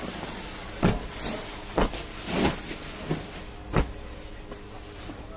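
Katan silk saree being flung out and flapped down onto a sheeted floor: a few sharp flaps and thumps, the loudest about a second in, with a softer swish of cloth around three seconds.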